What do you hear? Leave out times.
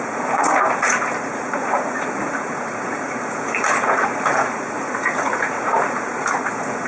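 Hands sloshing and splashing water in a plastic tub of soapy water while washing a pigeon.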